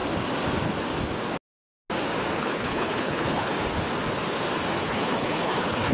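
Steady rush of wind across the microphone, with gusts buffeting it near the end. The sound drops out to silence for about half a second about one and a half seconds in.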